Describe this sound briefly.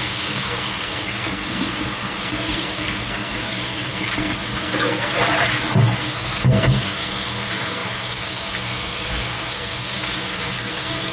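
Kitchen faucet running steadily into a glass bowl of water in a stainless-steel sink while wheat dough is washed of its starch to make seitan.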